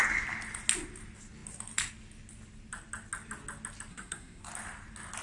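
Table tennis ball clicking: a few sharp single ball taps in the first two seconds, then a quick, even run of light bounces, about six or seven a second, as the ball is bounced before a serve.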